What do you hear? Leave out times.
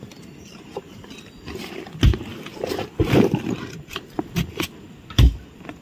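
Metal digging rod worked into stony soil: soft scraping of earth and dry leaves with a scatter of sharp knocks, three of them louder, after a quiet start.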